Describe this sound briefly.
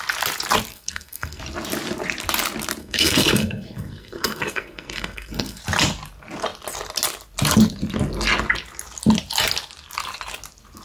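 Hands squeezing and kneading a wet mass of slime packed with beads and mixed with lip gloss and water: irregular sticky squelches with crisp clicks and crackles.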